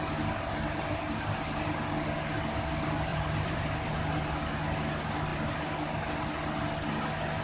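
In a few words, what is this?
machine hum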